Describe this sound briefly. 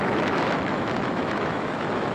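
Wind rushing over the microphone of a moving vehicle on a highway, mixed with road noise.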